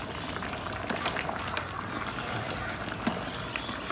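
Vegetable soup bubbling in a metal pot, a steady run of small pops and crackles.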